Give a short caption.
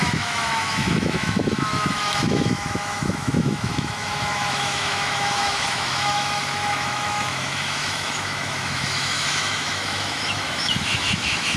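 Komatsu D20A crawler bulldozer at work: its diesel engine runs steadily.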